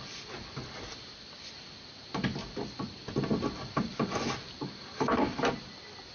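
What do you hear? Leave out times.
Light knocks, scrapes and rustles of bamboo poles being handled and lashed together with a bamboo-strip tie, coming in scattered bursts.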